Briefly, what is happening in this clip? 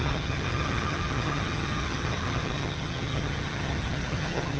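Wind buffeting the microphone of a moving motorbike, with the bike's engine and road noise underneath as a steady low rumble.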